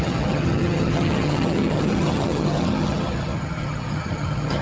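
Loud, steady jet aircraft noise at an airport gate, a dense even noise strongest in the low range, swelling a little toward the middle and easing slightly after about three seconds.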